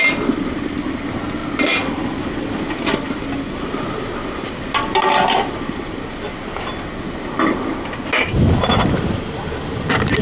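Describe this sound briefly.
Scattered clinks and knocks of cookware and metal utensils being handled, about a dozen irregular strikes.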